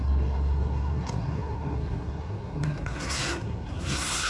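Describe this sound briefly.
Toy cars pushed by hand over ceramic tile.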